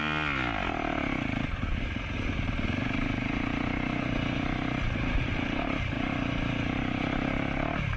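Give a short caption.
Yamaha YZ250F dirt bike's 250cc four-stroke single-cylinder engine under way.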